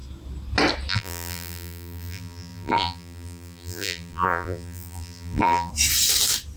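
Kitchen handling sounds: about five separate light knocks and plops of utensils and food, spaced a second or more apart, with a short hiss near the end.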